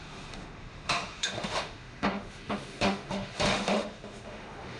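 Hard objects clattering and knocking: about ten sharp hits in a few seconds, as when items are picked up and set down.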